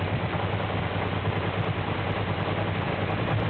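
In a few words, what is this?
drag car engine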